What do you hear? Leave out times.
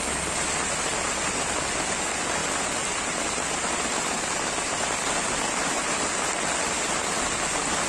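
Heavy rain falling steadily on the road and flooded ground: a dense, unbroken hiss.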